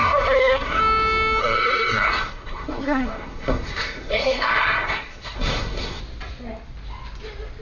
Guangming Rd., Fangyuan Township - in the Small village
in the Small village, Children are practicing the violin, Traffic Sound, Zoom H4n+ Soundman OKM II, Best with Headphone( SoundMap20140104- 2b )
Fangyuan Township, Changhua County, Taiwan, 4 January 2014